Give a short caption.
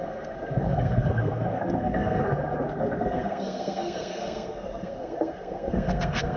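Underwater ambience heard through a dive camera: a steady muffled rush of water with scuba divers' exhaled bubbles.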